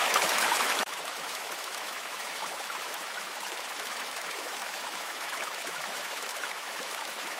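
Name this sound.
running water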